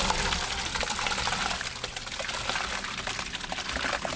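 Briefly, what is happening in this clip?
Water running from a tap and splashing, with a couple of short breaks in the flow.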